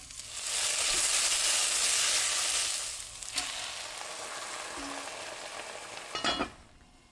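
Sliced onions hitting hot oil in a pot: a loud sizzle that eases after a few seconds into steady frying. A click near the middle, and a short louder sizzle near the end as soy sauce is poured onto the frying liver.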